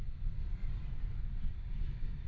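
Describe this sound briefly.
Inside a moving passenger train carriage: the train's steady low rumble from running along the rails, with a faint steady whine above it.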